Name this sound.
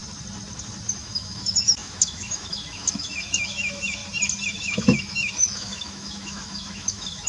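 birds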